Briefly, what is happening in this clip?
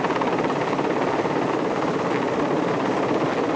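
Royal Navy Sea King search-and-rescue helicopter hovering low and close.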